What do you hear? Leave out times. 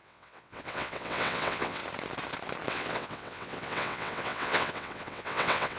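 Firework fountain spraying dense fountain crackles: a faint hiss first.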